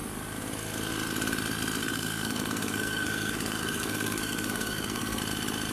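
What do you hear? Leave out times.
A motor running steadily with a low droning hum.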